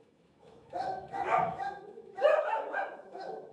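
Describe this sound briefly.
Dogs barking in short bouts.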